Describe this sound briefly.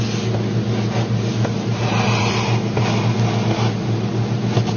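Soft scratching and rubbing of a hand and drawing tools on paper and a wooden ruler, over a steady low hum.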